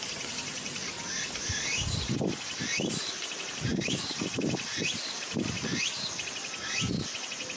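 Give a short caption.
Insects trilling steadily.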